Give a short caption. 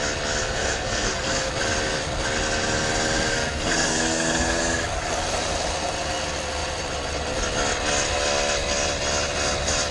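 Small two-stroke motorized-bicycle engine running at a steady cruise, its buzzing pitch drifting slightly up and down.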